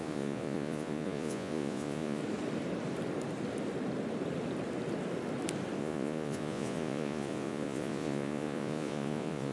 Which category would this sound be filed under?
Soundscapes > Nature